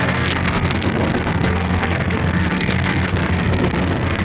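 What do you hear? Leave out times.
A ship's engine running steadily under way, a constant low drone with a deep hum, over a steady rush of water.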